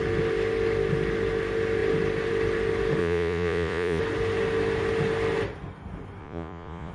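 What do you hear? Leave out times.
Brandt front-loading washing machine's drum motor running with a steady hum as the drum turns the wet towels.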